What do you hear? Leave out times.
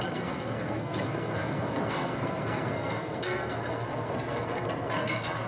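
Tractor engine running while a trailed potato digger works, with its rattling elevator and potatoes and clods clattering in many quick knocks.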